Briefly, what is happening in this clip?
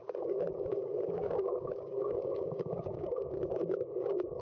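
Muffled underwater noise picked up by a camera's microphone held below the surface: a steady, dense rumble with scattered crackling clicks throughout.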